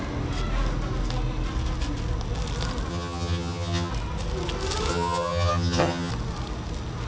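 A soft, sugar-dusted yeast potato donut is lifted off parchment paper and torn apart by hand, with light crackling and rustling of sugar and paper over a low hum. A short rising whine comes about four and a half seconds in, and a sharp tick about five and a half seconds in.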